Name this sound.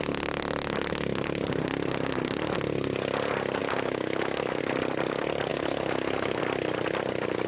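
motorcycle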